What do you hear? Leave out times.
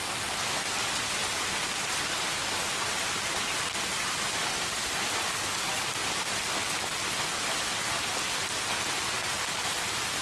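Steady rain falling, an even hiss with scattered single drops ticking through it.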